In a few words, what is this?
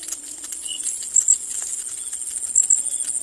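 chirp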